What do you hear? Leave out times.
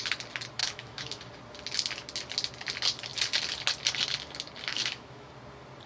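Plastic snack wrapper crinkling and rustling as it is handled and pulled open, in irregular bursts.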